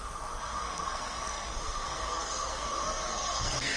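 A faint, steady high-pitched whine made of several fixed tones, with one or two faint clicks. It is the background sound of a video clip being played back, and it stops shortly before the end.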